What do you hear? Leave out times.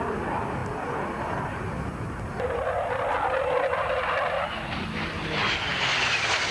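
Jet aircraft engine noise from a display flypast, a continuous rushing rumble.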